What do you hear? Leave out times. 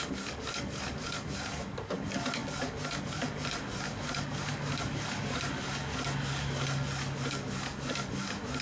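Inkjet printer's print-head carriage shuttling back and forth while printing: a steady mechanical run with a rapid, even clicking and a low hum.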